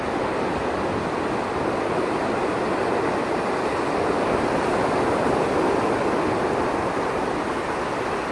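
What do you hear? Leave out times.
Ocean surf breaking and washing up a sandy beach: a steady rush of water that slowly swells and eases as the waves come in.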